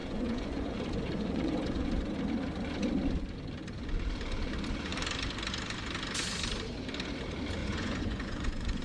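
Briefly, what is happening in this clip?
Class 121 'Bubble Car' first-generation diesel railcar's underfloor diesel engines idling with a rough, uneven hum.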